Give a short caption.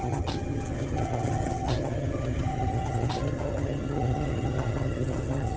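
Electric commuter train passing at speed, with a heavy rumble and occasional sharp clacks of its wheels over rail joints. Over it.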